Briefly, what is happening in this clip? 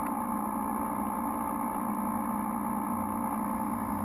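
An RC model Coast Guard 47 boat's electric drive motor running steadily underway, heard from a camera mounted on the hull.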